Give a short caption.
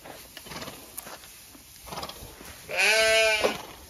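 Zwartbles sheep bleating in the shed.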